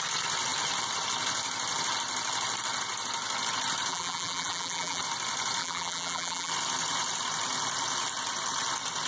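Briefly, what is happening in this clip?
Small single-cylinder model steam engine running steadily at speed: a rapid, even mechanical clatter of the piston, valve gear and spinning flywheel, with puffs of exhaust steam.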